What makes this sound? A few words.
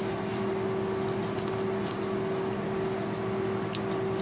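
dental handpiece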